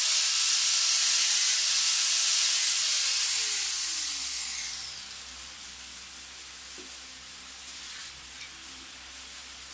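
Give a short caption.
Handheld power tool cutting excess fiberglass from the edge of a helmet shell: a steady motor whine that wavers slightly as it cuts, under a loud hiss.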